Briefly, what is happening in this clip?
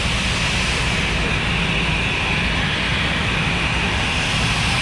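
Jet airliner noise on an airport apron: a steady high whine over a low rumble.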